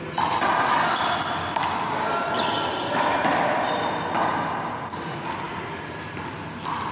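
A small rubber handball bouncing and sneakers squeaking on an indoor court floor, with short squeaks scattered through a noisy stretch that starts suddenly about half a second in.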